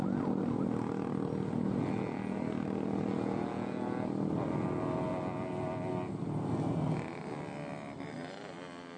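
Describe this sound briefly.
Traffic engines on a steep climb: motorcycles and cars go past.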